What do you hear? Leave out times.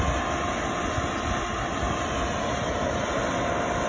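Engine of the crane hoisting a steel beam, running steadily, with a faint steady whine over the drone.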